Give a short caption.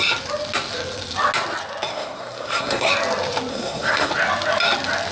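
A spatula scraping and stirring scrambled egg in a nonstick kadai, with frying oil sizzling under irregular scrapes and clicks against the pan.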